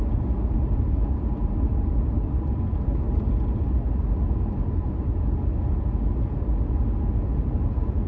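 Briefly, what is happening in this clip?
Steady driving noise inside a Ford Crown Victoria cruising on a wet two-lane road: a low drone from the engine and the tyres on wet pavement, with a faint steady whine above it.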